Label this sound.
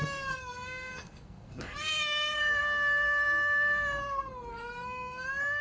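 cat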